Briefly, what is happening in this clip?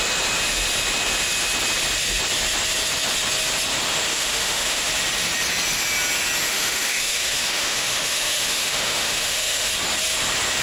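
Electric angle grinder with an abrasive disc running and grinding the surface of a steel saw blade.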